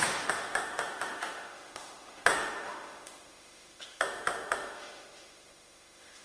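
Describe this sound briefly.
Table tennis play: the plastic ball clicking off the bats and the Donic table in quick runs during rallies, each click with a short ring, and single bounces in the gaps between rallies.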